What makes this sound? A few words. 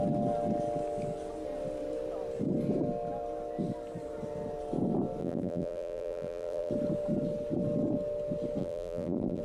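wind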